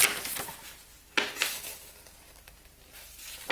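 Paper rustling and crackling as a folded instruction leaflet is handled and moved about, in irregular crisp bursts with a few sharp taps, the strongest just before one and a half seconds in.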